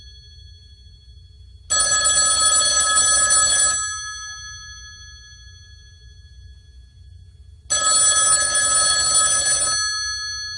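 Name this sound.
telephone bell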